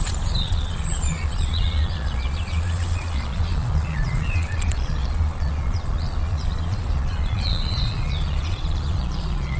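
Outdoor ambience: birds chirping over a steady low rumble. It cuts off abruptly near the end.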